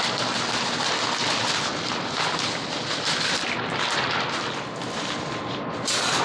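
Plastic bag crinkling and rustling as oyster shell flour is poured out onto a pile of potting-soil mix, then a shovel scraping through the gritty mix of peat, pumice and rice hulls near the end.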